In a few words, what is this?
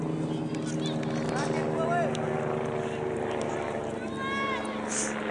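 engine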